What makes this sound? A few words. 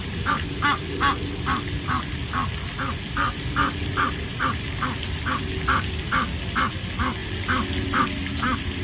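duck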